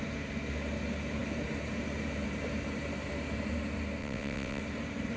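Bobcat E42 compact excavator's diesel engine running at a steady, even hum while it digs earth.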